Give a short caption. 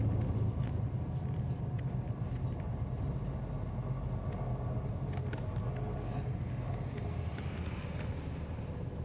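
On-board sound of a 2011 NABI 40-SFW transit bus under way, its Cummins ISL9 diesel and ZF Ecolife automatic transmission droning.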